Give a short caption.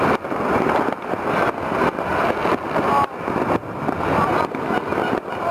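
Many fireworks and firecrackers going off at once across a city, their distant bangs overlapping into a dense, continuous crackle, with a few short whistles among them.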